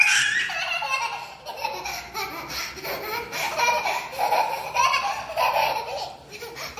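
Young children laughing in repeated high-pitched peals, a toddler giggling among them.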